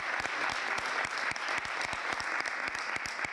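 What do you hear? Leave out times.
Audience applause: many people clapping in a dense, steady stream without a break.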